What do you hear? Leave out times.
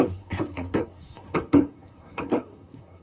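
Wooden spatula stirring roasted rice semolina into hot coconut milk and water in a steel pot, knocking and scraping against the pot at irregular intervals.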